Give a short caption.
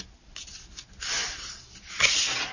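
Sheet of two-colour origami paper being folded and creased by hand: faint, irregular rustling and scraping strokes as fingers slide along and press the folds.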